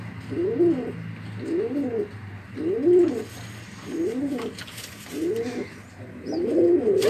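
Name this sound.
pigeon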